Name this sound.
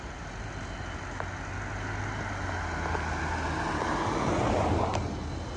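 traffic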